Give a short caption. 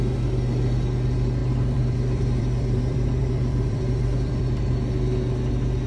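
Combine harvester running, heard from inside its cab: a steady low engine hum.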